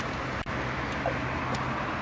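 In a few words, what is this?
ambient noise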